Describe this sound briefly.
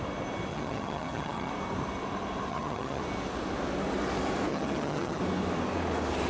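Helicopter hovering at a distance.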